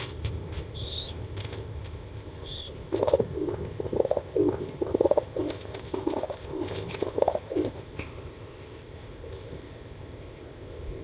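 Domestic pigeon cooing: a run of rising and falling coos starting about three seconds in and lasting some five seconds, over a low steady hum. A few light clicks and two short high chirps come before the coos.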